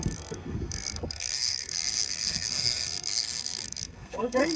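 Spinning fishing reel being cranked by hand, its gears and rotor whirring, with some handling knocks in the first second or so. Near the end comes a short rising pitched sound.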